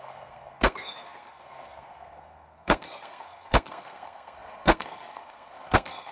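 Sig P365 9mm subcompact pistol fired six times, mostly about a second apart, each shot followed by a short metallic ring. The pistol cycles without a stoppage while the shooter's thumb rides the slide.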